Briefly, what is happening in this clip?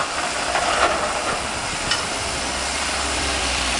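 Diesel engines of dump trucks and excavators running in a noisy, hissing din.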